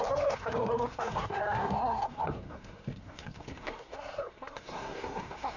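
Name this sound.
chicken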